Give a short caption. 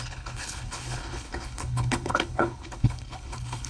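Coarse granular potting grit poured from a scoop into a small pot, the grains pattering and rattling, with several sharp clicks of grit and tools against the pot.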